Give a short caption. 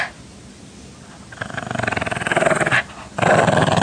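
Small long-haired dog growling while tugging on a braided rope toy: a play growl.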